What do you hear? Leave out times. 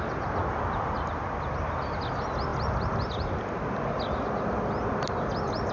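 Outdoor ambience: small birds chirping in many short, quick notes over a steady low rush.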